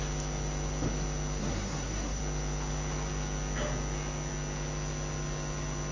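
Steady low electrical hum with its overtones over faint room tone, with a barely audible small sound about a second in and again about three and a half seconds in.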